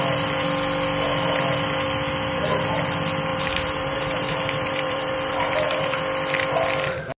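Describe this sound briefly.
Pressure washer running steadily while spraying thick foam from a foam lance, its motor and pump giving a constant hum with a steady whine over the hiss of the spray.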